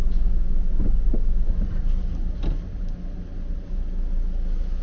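Low, steady rumble of a car on the road, heard from inside the cabin, a little louder for the first second or so, with a few faint ticks.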